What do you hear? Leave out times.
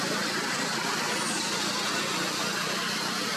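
Road traffic going by.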